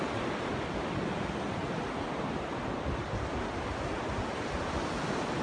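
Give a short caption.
Sea waves breaking and washing onto the shore.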